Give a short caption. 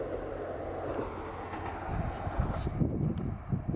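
KiHa 40 diesel railcar passing close by.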